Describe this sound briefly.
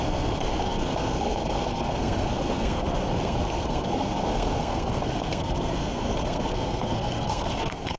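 Steady wind and rain noise outdoors, a constant rushing hiss with wind buffeting the microphone.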